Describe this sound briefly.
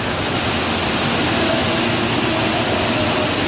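Unlimited-class pulling tractor's engines running.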